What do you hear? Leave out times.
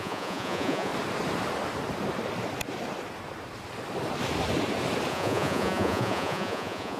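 Sea surf breaking on the shore.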